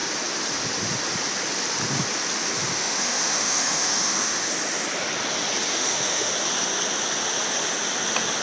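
A cascading mountain creek rushing steadily over its rocks.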